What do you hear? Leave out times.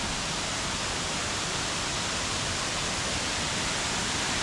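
Waterfall.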